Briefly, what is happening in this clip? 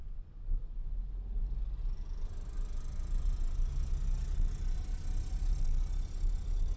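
A car driving in city traffic, heard from inside the cabin: steady low engine and road rumble.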